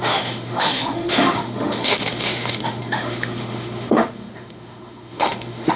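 Plastic and cloth shopping bags rustling and crinkling as groceries are rummaged through, with a few sharp knocks of tin cans and packages bumping together, the loudest about four seconds in.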